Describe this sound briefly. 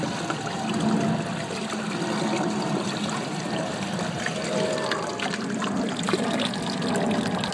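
Pool waterfall spilling a sheet of water from a tiled ledge into the pool, a steady splashing.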